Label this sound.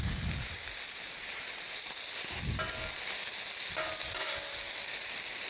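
frying meat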